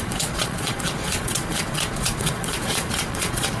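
A tarot deck being shuffled by hand, overhand style: packets of cards dropped and slapped from one hand onto the other, making a quick irregular run of soft card clicks, several a second.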